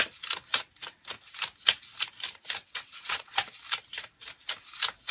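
A deck of cards being shuffled by hand: a quick, uneven run of soft card clicks, about four or five a second.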